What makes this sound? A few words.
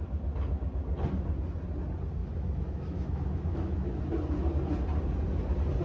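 freight train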